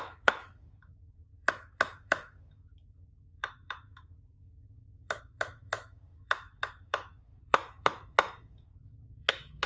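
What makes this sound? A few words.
tapping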